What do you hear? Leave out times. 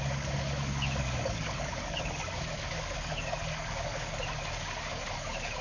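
Steady trickle of running water.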